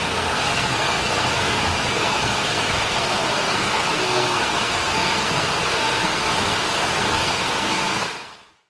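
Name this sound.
rushing noise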